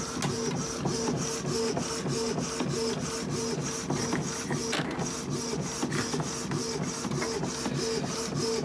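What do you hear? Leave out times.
Canon PIXMA G3270 MegaTank inkjet printer printing a 4x6 photo: a steady hum with a fast, even mechanical rhythm as the carriage and paper feed run.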